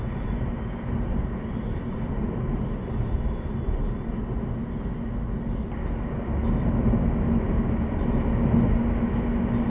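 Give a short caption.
Car driving on a country road, heard from inside the cabin through the dashcam's microphone: steady engine and tyre noise with a low hum.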